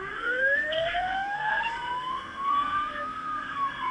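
Rural Fire Service fire truck's wail siren, heard from inside the cab: the pitch rises slowly for about three seconds, then begins to fall near the end.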